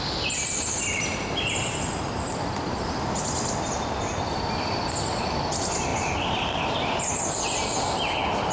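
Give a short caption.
Several small birds chirping and trilling in short, repeated bursts of high notes over a steady background hiss.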